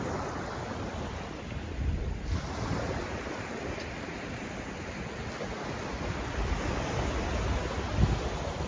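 Small surf breaking and washing up a sandy beach, with wind gusting on the microphone, the strongest gusts about one and a half seconds in and near the end.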